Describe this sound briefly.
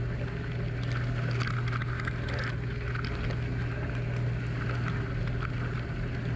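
Dishwasher's wash pump running with a steady low hum while water from the spray arms spatters and sprays against the racks, tub walls and camera, heard from inside the tub.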